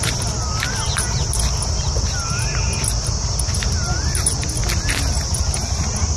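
A steady, high-pitched insect chorus of crickets, with short wavy whistles repeating about once a second and a few sharp clicks, the loudest about three seconds in.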